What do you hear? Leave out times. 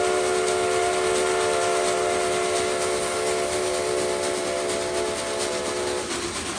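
Steam locomotive's chime whistle sounding a chord of several tones, loud, in three long blasts and one short one (long, long, short, long), the pattern of a grade-crossing signal. Steady running train noise sits underneath.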